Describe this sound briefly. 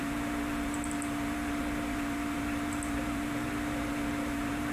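Steady electrical hum and hiss.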